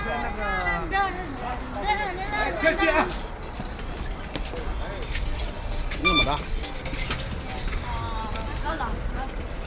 LU Hong Road, Shanghai - soundwalk
Evening Market, The sound of the street under construction, Walking in the narrow old residential shuttle, Binaural recording, Zoom H6+ Soundman OKM II